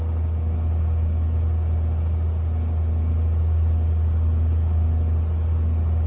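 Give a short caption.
Early-1980s Artic Breeze 12-inch table fan running steadily, a deep rumble with a steady hum and a rush of air.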